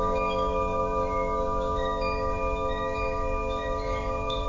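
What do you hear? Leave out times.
Hand-held tube wind chime tinkling with scattered, irregular high notes, over the long, slowly fading ring of a large singing bowl struck just before.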